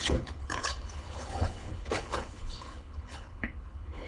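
Homemade slime being squeezed and poked by hand: a few scattered quiet squishes and sticky clicks, the strongest about a third of a second in.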